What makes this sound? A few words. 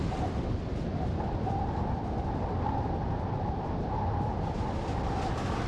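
thunder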